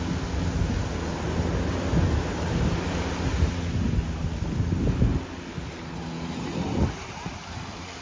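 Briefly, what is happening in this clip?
Small waves washing up the sand, with wind buffeting the microphone.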